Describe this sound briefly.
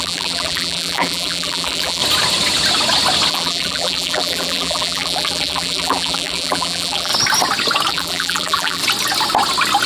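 Water running and splashing, with many small irregular clicks and knocks throughout.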